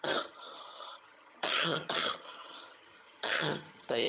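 A man coughing four times close to a clip-on microphone: short harsh coughs, the second and third in quick succession.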